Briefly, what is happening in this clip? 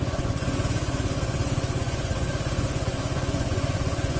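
TVS Apache RTR 180's single-cylinder four-stroke engine running steadily at low speed while the motorcycle is ridden slowly, its pitch staying even throughout.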